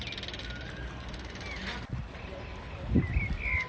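Outdoor ambience with a few short bird chirps, most of them near the end, over a steady low rumble of wind on the microphone; low thumps of handling or footsteps come in about three seconds in.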